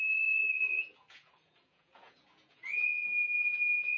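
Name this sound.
whistle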